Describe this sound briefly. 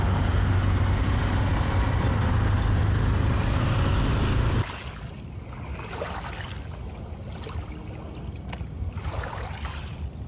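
Steady heavy rumble of wind on the microphone and road noise while riding through motorbike and car traffic.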